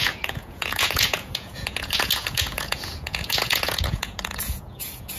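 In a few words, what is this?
spray can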